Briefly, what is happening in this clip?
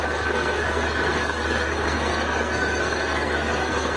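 Truck-mounted borewell drilling rig running steadily at drilling: the engine drones with a constant low hum and a steady high whine over it.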